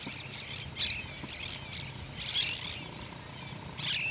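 Small birds chirping in short, high calls, the loudest near the middle and near the end, over a steady high insect trill.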